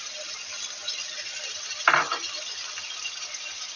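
Sliced onions and ginger-garlic paste frying in hot oil in a wok, with a steady faint sizzle and one short clink of a utensil about two seconds in.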